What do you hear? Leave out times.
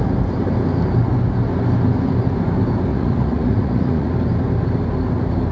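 Steady road rumble of a car driving at a constant speed, heard from inside the cabin: low engine drone and tyre noise with no changes.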